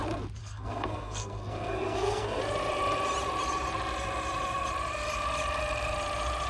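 Whine of a radio-control scale crawler truck's electric motor and gearbox as it crawls over rough ground. The whine drops out briefly about half a second in, between two sharp clicks, then rises again and holds steady.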